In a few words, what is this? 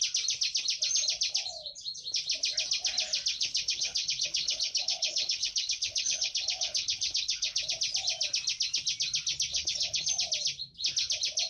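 plain prinia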